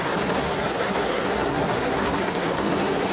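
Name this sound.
factory machinery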